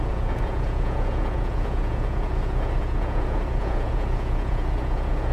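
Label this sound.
tugboat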